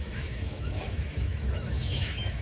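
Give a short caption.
Loaded coal hopper cars rolling past on steel rails: a steady, loud low rumble of wheels on track.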